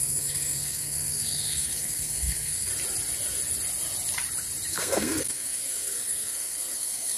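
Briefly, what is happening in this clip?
Surface splashes in a canal as a snakehead swirls at a soft frog lure being retrieved.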